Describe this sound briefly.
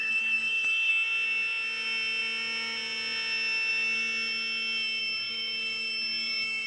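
Four-axis CNC router spindle cutting a curved bent-plywood chair back, a steady high-pitched whine over the cutting noise.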